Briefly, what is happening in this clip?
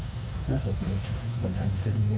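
Steady, high-pitched drone of a forest insect chorus, with faint low pitched calls now and then beneath it.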